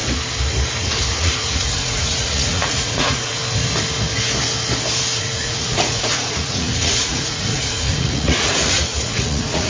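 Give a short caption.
Canister vacuum cleaner running steadily, its airflow hissing through the hose and wand as it sucks dirt off a bare floor, with a few sharp knocks along the way.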